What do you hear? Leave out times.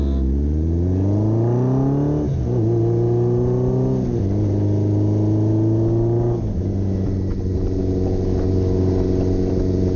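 Motorcycle engine accelerating up through the gears, its pitch climbing in each gear and dropping sharply at each shift.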